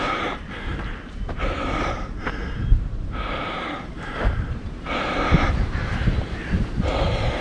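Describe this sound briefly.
A jogging runner breathing hard and rhythmically, with footfalls on grass and dirt path. The breathing is the sound of sustained running effort.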